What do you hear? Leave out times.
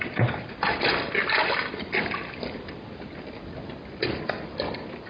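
Hartmann's mountain zebras at a waterhole: scattered hoof steps on gravel mixed with wet slurps and splashes as they drink.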